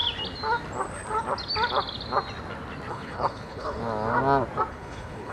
Soundscapes > Nature
A morning recording at Wolseley Nature Reserve, Staffordshire. Zoom H6 Studio, Mono. XY Mics.